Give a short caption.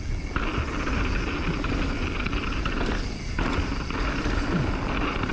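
Mountain bike running down a dirt bike-park trail, picked up by a GoPro: a steady rush of tyre and wind noise with scattered knocks and rattles over bumps.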